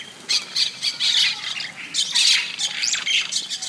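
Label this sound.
myna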